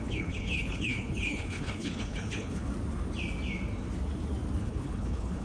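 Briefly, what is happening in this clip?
A bird calling from the garden.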